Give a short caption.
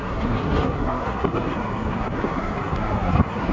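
Whitewater rapids rushing loudly and steadily around a kayak, with frequent splashes of waves breaking over the bow and wind buffeting the microphone.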